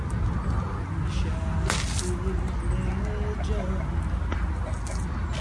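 One sharp crack about one and a half seconds in as a golf club strikes a target bird golf ball off a tee mat, over a steady low rumble.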